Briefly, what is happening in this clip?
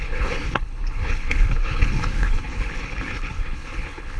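A fatbike riding over packed snow: the wide tyres roll through snow while wind buffets the camera microphone.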